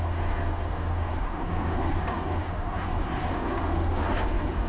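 A steady low mechanical drone with a deep rumble underneath and several humming tones held at one pitch.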